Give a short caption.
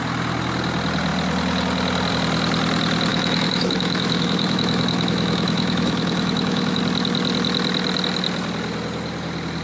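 Detroit Diesel 8V92TA two-stroke V8 marine diesel engine running steadily on a test stand.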